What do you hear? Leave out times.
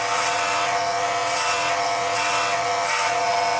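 Corded electric hair clipper running with a steady buzz as its blades trim the ends of shoulder-length hair.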